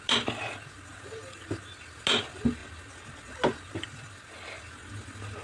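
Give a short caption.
A kitchen knife slicing through a log of hard homemade soap, the blade knocking sharply on the granite countertop as each round is cut off.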